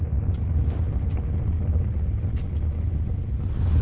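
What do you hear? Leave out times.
A low, steady rumbling noise that swells louder.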